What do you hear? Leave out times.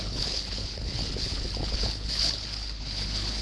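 A motor boat's engine running steadily while pacing a rowing crew, with wind on the microphone.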